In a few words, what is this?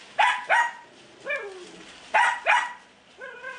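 dog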